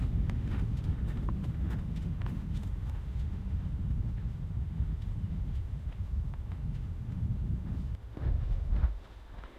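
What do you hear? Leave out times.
Footsteps on a snow-dusted trail of frozen leaves and rocks, a steady run of short scuffs and crunches.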